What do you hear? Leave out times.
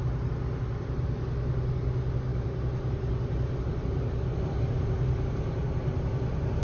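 Steady low rumble of road and engine noise inside a pickup truck's cab cruising at highway speed.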